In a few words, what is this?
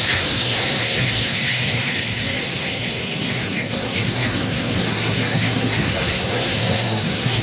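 frying food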